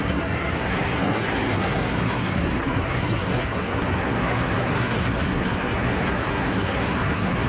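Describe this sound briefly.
Bobsleigh running down the ice track.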